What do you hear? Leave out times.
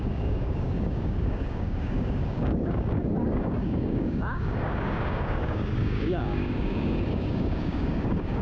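Motorcycle engine running steadily at cruising speed, heard under wind rushing over the rider's camera microphone.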